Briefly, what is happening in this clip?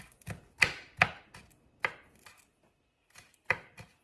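Kitchen knife chopping peeled garlic cloves on a cutting board.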